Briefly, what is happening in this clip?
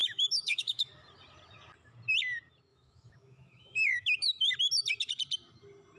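Oriental magpie-robin (kacer) singing.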